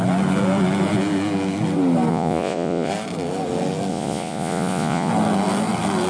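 Several standard underbone (bebek) motorcycles racing on a dirt track, engines revving up and down, with a cluster of rising and falling revs about two and a half seconds in.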